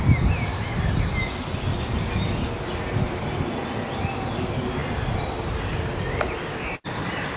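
Woodland ambience: small birds chirping now and then over a low, uneven rumble. The sound drops out briefly about six and a half seconds in.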